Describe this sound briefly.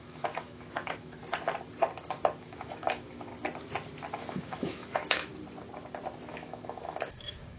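A metal wrench clinks and scrapes on the bolts and cast end cover of a rusty electric motor as it is taken apart. There are many small metal clicks and knocks.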